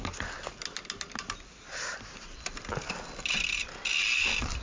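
Mountain bike's rear freehub ratcheting in quick, uneven clicks while coasting, followed near the end by a brief harsher hissing noise.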